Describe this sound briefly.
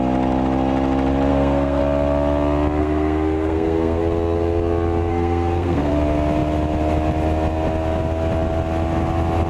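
Sport motorcycle engine running hard on a race track, heard from a camera mounted on the bike: its pitch sinks and climbs slowly through the corners, with a few sudden jumps in pitch at gear changes, over a steady low wind rumble.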